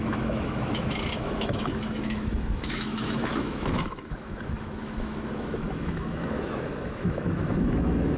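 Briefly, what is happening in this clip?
Sea-Doo personal watercraft engine idling steadily as the ski moves at slow, no-wake speed.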